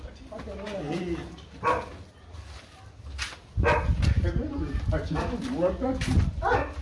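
People talking as they walk, the voices louder from about three and a half seconds in.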